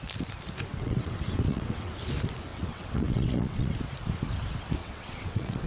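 Hoofbeats of a ridden horse moving at a gait on grass, soft irregular thuds with some rustle and tack clicks.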